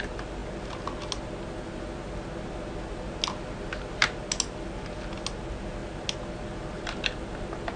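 Irregular clicks of computer keyboard keys and a mouse, about a dozen short taps, over a steady low hum.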